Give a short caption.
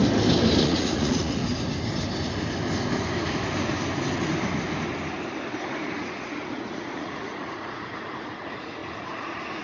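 Two-car Tatra T3 tram (MTTA-modernised) pulling away from the stop and passing close by.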